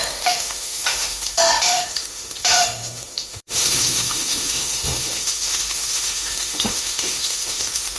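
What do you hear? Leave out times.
Garlic, onion and tomato sizzling in hot oil in a stainless steel pot.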